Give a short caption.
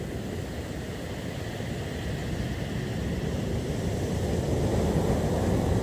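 Rough storm surf breaking and washing up the beach, a continuous heavy rush of water.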